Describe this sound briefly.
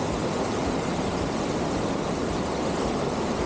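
Steady rush of a swollen mountain stream, running high with extra water after heavy rain a week earlier.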